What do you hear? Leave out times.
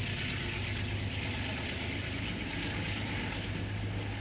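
Diesel locomotive's engine running with a steady low drone as the passenger train pulls out.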